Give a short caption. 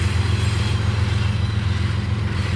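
A GE ES44AC locomotive's GEVO-12 diesel working hard as a distributed power unit, passing with loud engine and wheel noise.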